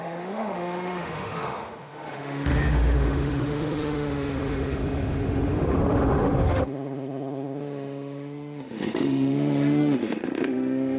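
Classic Toyota Celica rally car's engine revving hard at speed, its pitch rising and falling with the throttle and gear changes. A loud low rumble joins it about two and a half seconds in and cuts off suddenly a few seconds later.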